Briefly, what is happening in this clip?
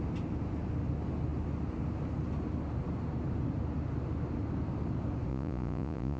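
Airliner cabin noise in flight: the steady low drone of the engines and rushing air, unchanging throughout.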